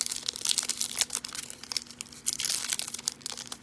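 Foil-lined baseball card pack wrapper crinkling and tearing as it is pulled open by hand, a dense, irregular crackle throughout.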